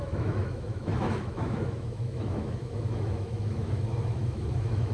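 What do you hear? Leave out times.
Waterloo and City line 1992 stock tube train running through the tunnel, heard from inside the carriage: a loud, steady low rumble from the wheels and traction equipment.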